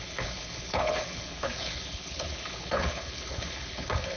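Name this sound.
frying food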